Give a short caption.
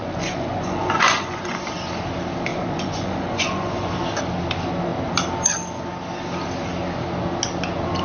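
Metal serving spoon clinking and scraping against a cooking pot and aluminium foil trays as food is portioned out.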